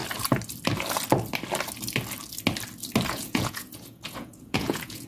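A hand squishing and kneading raw boneless chicken pieces with garlic paste, black pepper and salt in a plastic bowl to marinate them. Wet squelches repeat about two to three times a second.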